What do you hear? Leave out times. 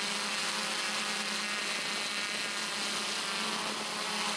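Camera drone's propellers and motors running in flight: a steady, high-pitched whine with a hiss.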